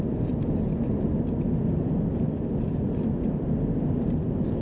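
Steady, loud low rush of an airliner cabin in flight, from the engines and air flow. Faint crinkling of aluminium foil is heard as a hot-meal container's lid is peeled back.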